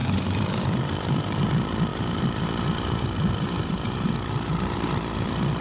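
Vikhr-30 two-stroke, two-cylinder outboard motor running steadily at idle, having caught on a single one-handed pull because it is already warm. It cuts off abruptly near the end.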